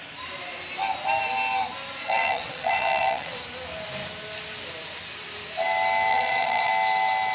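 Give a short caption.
Steam-locomotive whistle of a model train sounding as a chord of steady tones.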